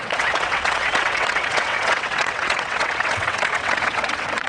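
Crowd applauding: a dense, steady clatter of many hands clapping at once, growing louder just after it starts.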